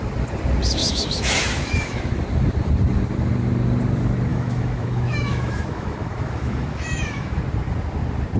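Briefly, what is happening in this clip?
A cat stranded on a high ledge and unable to climb down, meowing.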